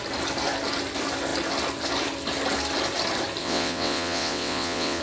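Water pouring from a stone spout into a koi pond, a steady splashing trickle with a faint steady hum underneath. The spout is not running freely; the owner says it needs cleaning out for a stronger flow.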